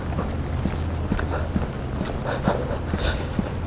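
Footsteps of a person walking on a paved sidewalk, about two steps a second, over a steady low rumble.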